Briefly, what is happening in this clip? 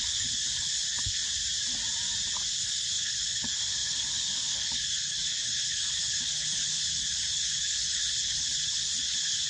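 Steady, high-pitched drone of insects in the tree canopy, unbroken throughout, with a few faint short chirps now and then.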